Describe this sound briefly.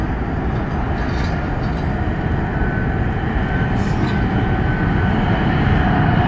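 Airbus A380 on final approach with its four Rolls-Royce Trent 900 turbofans running.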